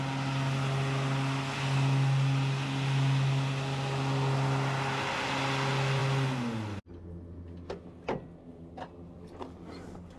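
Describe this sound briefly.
An engine running steadily at a constant speed.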